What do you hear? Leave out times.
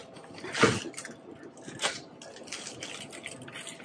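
Packing material being handled: bubble wrap and foam sheeting rustling and crinkling in irregular spurts, with the scrape of cardboard, as a wrapped panel is lifted out of a cardboard box.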